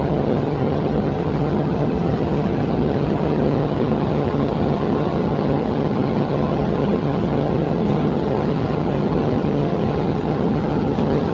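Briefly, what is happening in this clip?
Steady in-cabin road noise of a car driving at a constant speed on a wet paved road: tyre hiss and engine hum with no change in pitch or level.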